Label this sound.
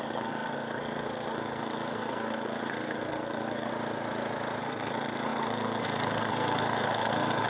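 snowplow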